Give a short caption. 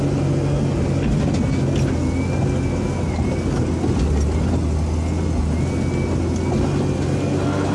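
Four-wheel-drive vehicle's engine pulling up a steep, rough dirt track, heard from inside the cab, with scattered knocks and rattles from the rough ground.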